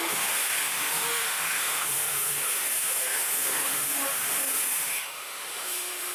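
Electric palm sander running on the face of oak slices, its hum wavering in pitch as it is pushed across the wood, over a steady hiss of sanding. It stops about five seconds in.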